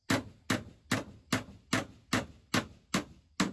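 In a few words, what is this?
hammer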